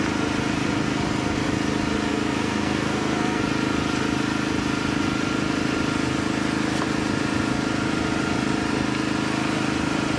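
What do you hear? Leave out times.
Fishing boat's engine running at a steady speed.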